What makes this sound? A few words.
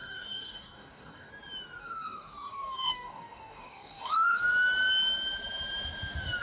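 police siren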